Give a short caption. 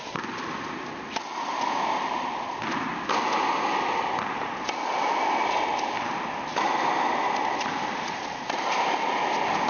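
Tennis balls struck by racket, sharp pops with echo, over a steady rushing noise that breaks off and restarts abruptly several times.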